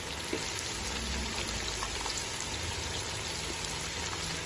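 Beef pieces frying in oil in a steel pot: a steady sizzle flecked with small crackles.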